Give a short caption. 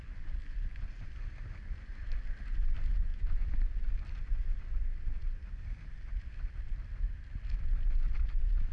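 Wind buffeting the microphone during a bicycle ride, a heavy uneven rumble, over the hiss of tyres rolling on a wet path and small clicks and rattles from the bike.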